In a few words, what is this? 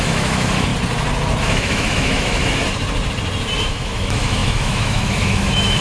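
road traffic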